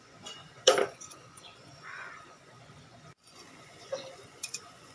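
Metal kitchen utensils clinking against a nonstick frying pan while fried potato slices are handled: one sharp clink about a second in, then a run of lighter clicks of tongs on the pan near the end.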